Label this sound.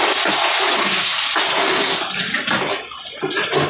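sprayer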